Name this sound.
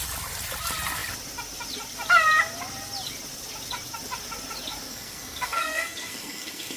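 water, chicken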